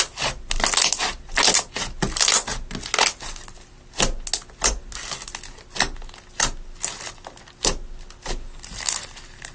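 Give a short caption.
Glitter slime being stretched, pulled and pressed by hand, giving off runs of many small sticky clicks and pops.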